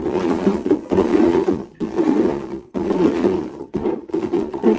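Pink plastic bins being slid and shuffled across a tiled tabletop, scraping loudly in about five strokes roughly a second apart.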